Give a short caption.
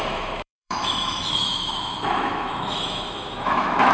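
Racquetball doubles rally in an enclosed court: the hollow rubber ball thumping off racquets, walls and floor, with the hard echo of the court.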